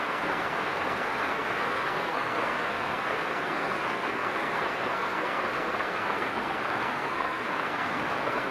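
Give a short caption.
Heavy monsoon rain falling steadily on the ground, puddles and plants.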